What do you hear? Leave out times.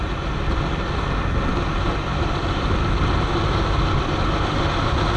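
Bajaj Pulsar 220F motorcycle on the move.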